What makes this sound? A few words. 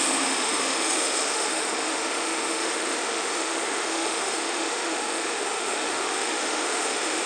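excavator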